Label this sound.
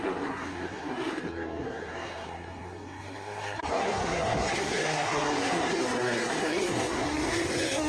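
aircraft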